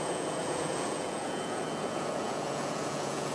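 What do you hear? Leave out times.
Kodiak's single PT6A turboprop engine and propeller running steadily during the landing approach, heard from inside the cabin as a dense, even drone with a thin high turbine whine over it.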